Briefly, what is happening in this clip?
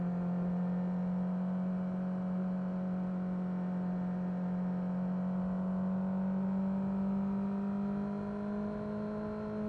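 Suzuki GSX-R600's inline-four engine running under way at a steady pitch.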